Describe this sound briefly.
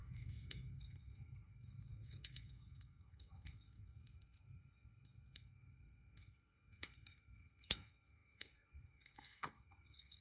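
Metal link bracelet of a Fastrack analog watch clinking as it is handled on the wrist.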